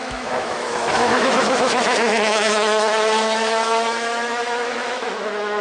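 Open-cockpit sports prototype race car driving past at high revs on a wet road, its engine note held high and fairly steady, loudest about one and a half to three and a half seconds in as it goes by, then easing slightly.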